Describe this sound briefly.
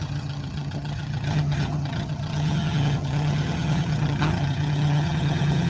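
Toyota Land Cruiser's engine running at low revs on the rocks.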